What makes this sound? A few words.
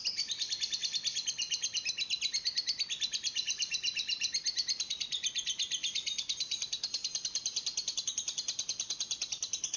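lovebird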